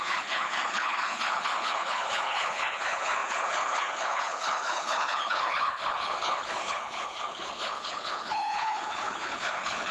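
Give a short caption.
Steam-train running sound as a goods train passes: a continuous loud hiss and rumble.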